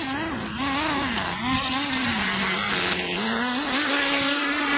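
Small two-stroke nitro engine of a 1:10 RC buggy (VTX18) running at high revs, its pitch swinging up and down as the throttle is worked, then rising and holding steadier near the end.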